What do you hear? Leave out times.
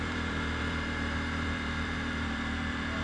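ATV engine running steadily at cruising speed while riding over sand.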